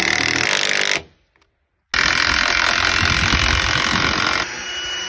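Cordless drill running hard as it drives a screw into a pine rafter, stopping abruptly about a second in. After a short silence, a second long, steady, loud mechanical noise runs for a few seconds and eases off near the end.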